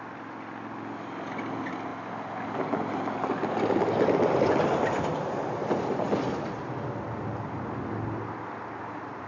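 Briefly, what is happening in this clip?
Union Pacific diesel switcher locomotive running while it pulls a cut of freight cars through the yard, with the rolling cars' rumble.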